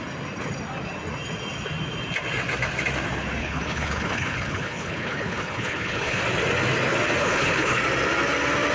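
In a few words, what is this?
tow truck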